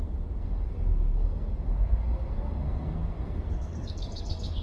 St. Gallen (CH), morning bird
recorded june 8, 2008. - project: "hasenbrot - a private sound diary"